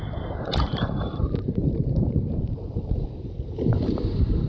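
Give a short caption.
Water rushing and splashing past the side of a moving motorboat as the camera dips into its spray and wake, with wind buffeting the microphone.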